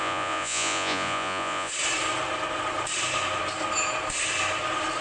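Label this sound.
machine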